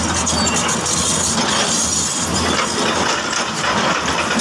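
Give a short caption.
Diesel engines of crawler excavators running steadily, overlaid by many irregular hard clinks and clatters of rock against rock and steel as the buckets handle boulders.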